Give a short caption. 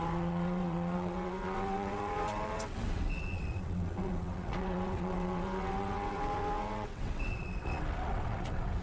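Turbocharged twin-rotor 13B rotary engine of a race-prepared Mazda RX-7 FD3S heard from inside the cockpit, pulling hard with its pitch climbing and dropping back at each of several upshifts. A short high whistle comes at some of the gear changes.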